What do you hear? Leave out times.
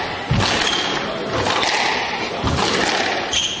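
Squash rally.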